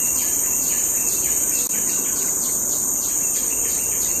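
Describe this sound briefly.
Steady, high-pitched insect chorus that does not let up, with a fainter, regular ticking insect call beneath it.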